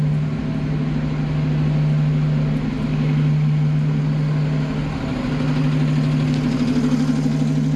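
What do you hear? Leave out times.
Idling city transit buses.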